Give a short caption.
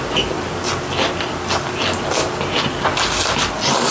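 Close-up mouth sounds of eating a large bite of rice vermicelli noodles with bean sprouts and greens.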